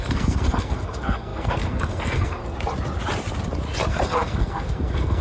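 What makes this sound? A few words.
dog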